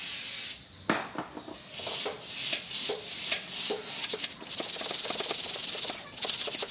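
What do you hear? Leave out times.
Aerosol spray from a WD-40 can hissing onto a motorcycle drive chain.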